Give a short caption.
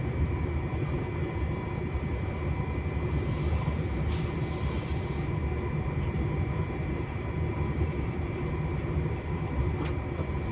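Diesel locomotive running steadily under way: an even engine drone with a constant whine above it, mixed with the rumble of the wheels on the track.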